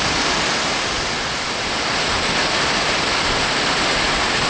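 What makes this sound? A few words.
waterfall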